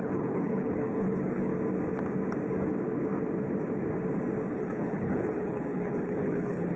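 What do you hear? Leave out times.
Cabin noise inside an Airbus A320 on its departure: the jet engines running at takeoff thrust as a steady, loud rush with a faint low hum.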